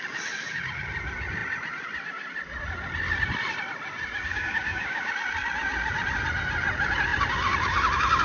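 Budget RC crawler's electric motor and gear drivetrain whining steadily as it wades through shallow creek water, getting louder near the end with its pitch dropping a little.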